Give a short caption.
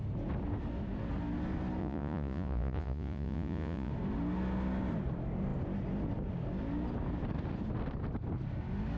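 Polaris RZR side-by-side's engine running hard under load, its pitch rising and falling again and again as the throttle is worked, over a steady heavy rumble.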